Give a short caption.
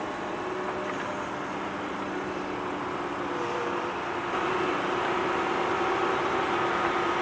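Tractor digging.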